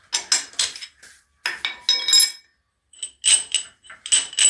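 Metal on metal: a string of irregular sharp clinks and taps, some ringing briefly, as the compression valves on the cylinder heads of a stopped Wichmann two-stroke diesel are opened by hand.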